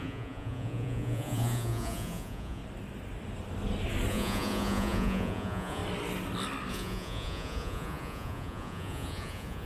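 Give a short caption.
City street traffic.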